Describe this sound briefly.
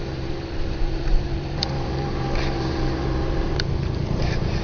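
A steady engine hum.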